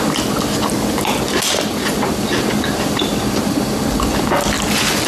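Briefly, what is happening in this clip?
A person chewing a mouthful of burrito and tortilla chips.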